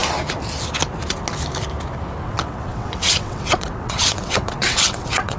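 Playing cards being gathered and dealt onto a wooden tabletop: a run of short, irregular card flicks and slides.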